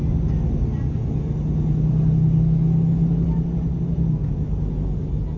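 A 2014 MAN Lion's City G articulated city bus (MAN A23) idling while standing still: a steady low engine rumble with a hum that swells slightly in the middle.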